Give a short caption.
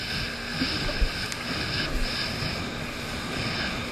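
Jet ski engine running over choppy water.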